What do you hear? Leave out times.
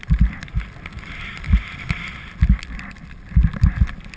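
Wind buffeting a moving camera, heard as irregular low thumps, over a steady hiss of snow scraping under a rider going down a ski slope.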